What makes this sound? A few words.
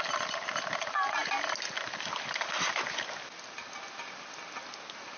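water pouring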